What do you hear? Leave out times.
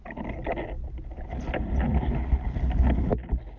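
Muffled underwater rumble and swishing of water against a waterproof camera housing as a diver swims with a speargun and brushes through water weeds, with irregular knocks and rustles.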